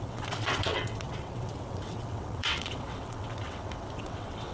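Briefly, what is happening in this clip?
Pecan and cherry logs burning in an offset smoker's steel firebox, crackling and popping over a low steady rumble.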